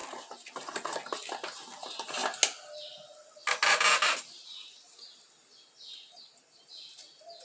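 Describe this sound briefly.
Rustling and clicking of cast-net twine and a netting needle being handled.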